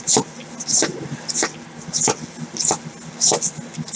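1989 Score football trading cards being flipped through one at a time by a gloved hand, each card giving a short crisp snap as it is moved, about one every two-thirds of a second.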